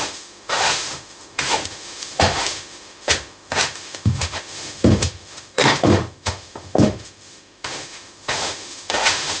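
A hand working soft, sticky, slack yeast dough for sfenj in a wooden bowl, giving irregular squishing strokes and soft thuds against the bowl. The strokes are loudest about four and a half to six and a half seconds in.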